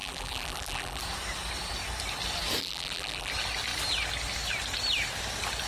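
Hot oil sizzling steadily in a karahi as spoonfuls of potato-pakora batter fry, with occasional sharp pops. Small birds chirp in short rising and falling notes, most of them in the second half.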